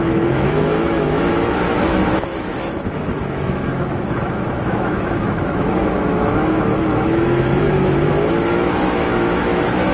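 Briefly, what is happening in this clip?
A dirt Super Late Model race car's V8 engine at racing speed, heard from inside the cockpit.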